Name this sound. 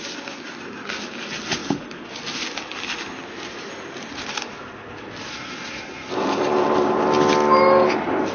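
kitten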